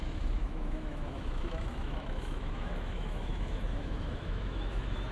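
Outdoor street ambience: a steady low rumble of road traffic, with faint voices.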